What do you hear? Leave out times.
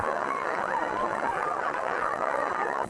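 Studio audience laughing, many voices overlapping in one steady wave of laughter.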